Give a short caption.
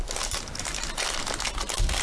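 Foil wrapper of a Topps baseball card pack being torn open and crinkled in an irregular run of crackles.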